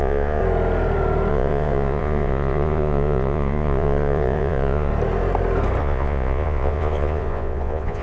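River boat's motor running under way, its pitch wavering up and down over a steady low rumble.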